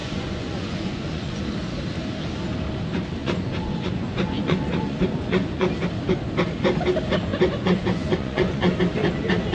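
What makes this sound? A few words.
steam train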